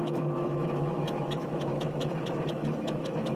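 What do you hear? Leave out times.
Extra-fine steel nib of a Pilot Kakuno fountain pen ticking and scratching on paper in short, quick, irregular strokes, faint.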